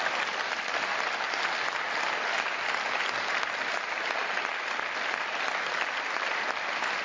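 Applause from a large seated audience, many people clapping steadily at an even level.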